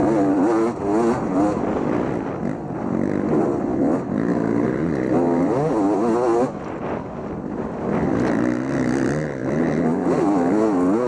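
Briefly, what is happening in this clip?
Dirt bike engine revving up and down over and over as it is ridden.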